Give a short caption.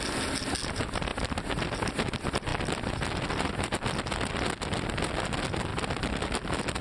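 Three outboard motors driving a fishing boat at high speed: a loud, steady drone mixed with the rush of water from the wake and wind buffeting the microphone.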